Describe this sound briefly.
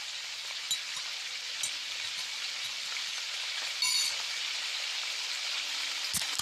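Food sizzling in a hot pan, a steady frying hiss that slowly fades.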